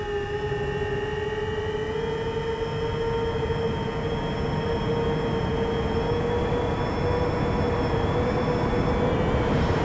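Brushless motors and propellers of a 7-inch FPV quadcopter (iFlight DC7) whining steadily in cruising flight, the pitch creeping slowly upward. Low wind rush buffets the drone's onboard microphone underneath.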